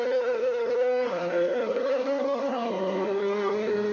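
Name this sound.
motorcycle engine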